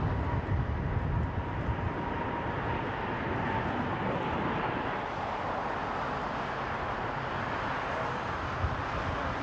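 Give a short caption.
Jet airliner engines at an airport, a steady rushing roar with occasional low rumbles.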